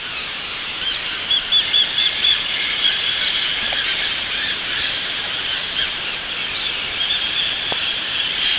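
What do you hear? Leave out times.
A dense chorus of many birds chirping and calling at once, keeping up a continuous chatter of short high calls.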